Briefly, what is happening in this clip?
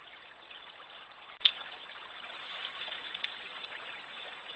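A stream running steadily.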